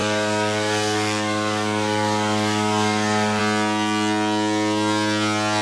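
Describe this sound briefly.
The typhon horn of the cruise ship Mein Schiff 1 sounding one long, steady, low blast.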